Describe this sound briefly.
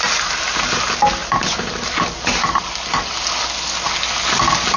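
Kimchi stir-frying in a nonstick wok: a steady sizzle broken by frequent irregular clicks and scrapes of a silicone spatula and wooden spoon tossing it against the pan.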